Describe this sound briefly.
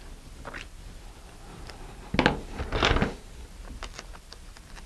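Paper rustling and crinkling as an adhesive decal sheet is handled and a decal is peeled from its backing.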